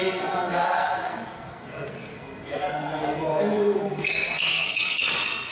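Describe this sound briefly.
People talking and calling out in the background, with sharp racket strikes on a shuttlecock at intervals during doubles badminton rallies.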